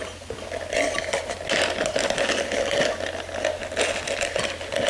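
Clear plastic packaging bag crinkling as hands rummage inside it to pull out a part, with one sharper crackle about one and a half seconds in.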